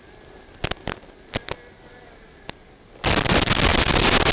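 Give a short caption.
Static from an analog FPV video link breaking up: a few sharp crackles.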